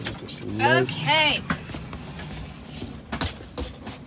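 A person's voice sings two short wordless notes about a second in, each sliding up and back down. A few sharp clicks follow near the end.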